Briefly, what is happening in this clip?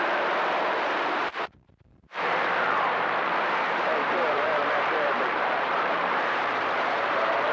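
CB radio receiver on channel 28 (27.285 MHz) picking up weak skip transmissions.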